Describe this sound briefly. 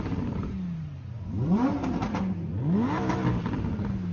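Audi R8's V10 engine being blipped.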